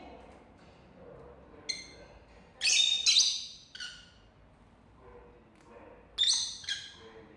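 Pet lovebirds giving short, high-pitched calls in bursts: a single call, then a loud cluster of calls past the first third, and another burst after the middle.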